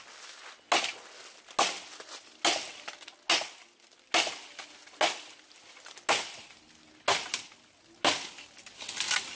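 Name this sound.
machete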